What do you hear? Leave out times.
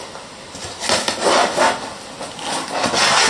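A flexible sheet of bamboo slats rustling and knocking as it is bent around a round wooden table frame and pressed into place.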